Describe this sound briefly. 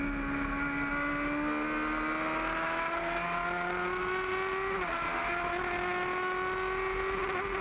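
Engine of a Gloria C8F single-seater formula car heard onboard, running hard for the whole lap section. Its pitch climbs steadily under acceleration and drops abruptly at each gear change or lift for a corner, several times over, with wind and tyre hiss beneath.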